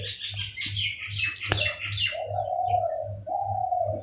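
Birds chirping, with many quick high chirps at first and two longer, lower calls in the second half, over a faint, regular low throb.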